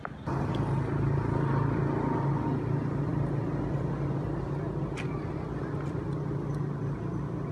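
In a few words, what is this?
engine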